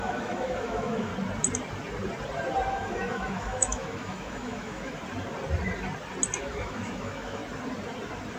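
Computer mouse buttons clicking: four short, sharp clicks about two seconds apart, each a quick double tick of press and release, over faint room noise.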